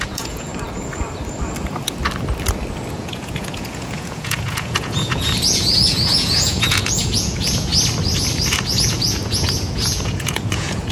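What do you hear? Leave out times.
Cats crunching dry kibble from bowls: a steady patter of small clicks.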